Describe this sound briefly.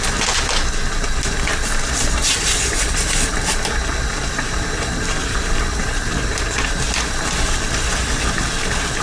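A pan of mince, tomatoes and beans sizzling on a gas hob while a spoon stirs it, scraping and clicking against the pot.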